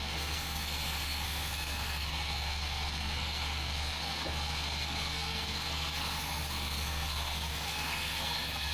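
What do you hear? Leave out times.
Homemade vertical band sawmill running steadily: a low, even engine drone with the whir of the band blade as mahogany boards are sawn.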